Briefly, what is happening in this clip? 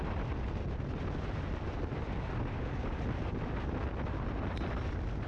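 Wind rushing hard over the microphone of a motorcycle riding at highway speed: a steady, loud rumble, with the bike's engine faintly audible underneath.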